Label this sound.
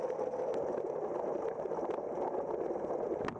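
running water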